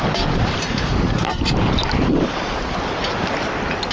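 Wind buffeting the microphone over sloshing water while wading with a metal sand scoop, with a few sharp clicks; the noise drops a little past the middle.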